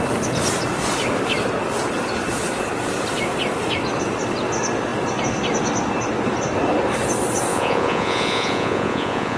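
Small birds chirping on and off, short high chirps thickest in the first half, over a steady background hiss and rumble.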